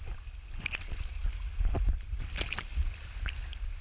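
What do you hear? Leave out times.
Rider on a foam mat sliding down a fibreglass waterslide, with rushing water, a steady low rumble and occasional sharp knocks.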